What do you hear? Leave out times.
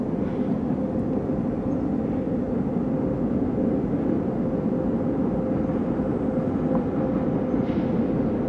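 Diesel freight locomotives working a train across a high steel railway viaduct: a steady distant engine drone with a held hum, slowly growing louder as the train comes on.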